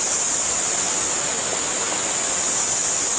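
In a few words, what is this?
noise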